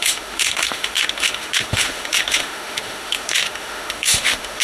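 Cassette-deck transport mechanism of a Dynatron HFC205 stereogram being worked by hand, its levers and buttons giving a string of irregular sharp clicks and clacks. The old grease has just been thinned with isopropyl alcohol to free the mechanism off, and it is starting to sound clunky and snappy, as it should.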